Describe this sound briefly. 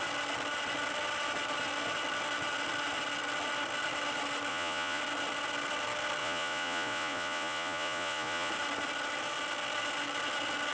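Small electric motor of a toy spin-art painting machine running steadily, spinning the paint card under its plastic dome with an even whirring hum.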